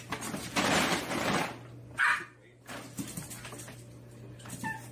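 A dog gives one short, sharp yip or bark about two seconds in, after a second-long burst of noise. A steady low hum runs underneath.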